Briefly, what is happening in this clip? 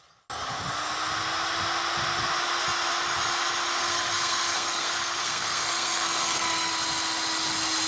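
A few knocks as the rusty steel scale beam is handled.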